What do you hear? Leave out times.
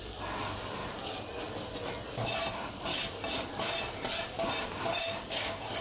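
Silicone spatula scraping thick cashew-and-peanut dough out of a nonstick pan onto butter paper.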